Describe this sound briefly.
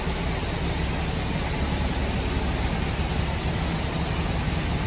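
Cummins X15 inline-six diesel engine idling steadily in a 2018 International LT truck.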